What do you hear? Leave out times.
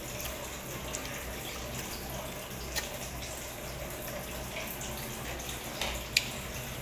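A person eating by hand and chewing.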